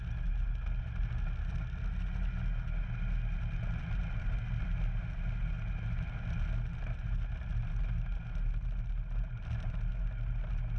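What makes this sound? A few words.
motorcycle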